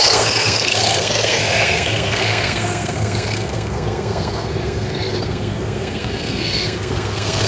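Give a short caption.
Thunder Tiger Jackal 1/10-scale electric 4WD RC buggy driving on loose dirt: its motor and tyres on the dirt swell and fade as it moves around, over a steady low hum.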